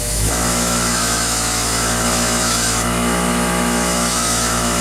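Electric wire wheel spinning up to speed and running steadily, its wire bristles hissing as they scrub the edge of a chainsaw part clean.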